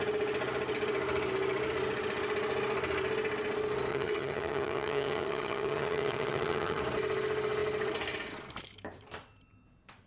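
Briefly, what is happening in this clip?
Scroll saw running steadily with a strong hum, its reciprocating blade cutting through a block of padauk wood.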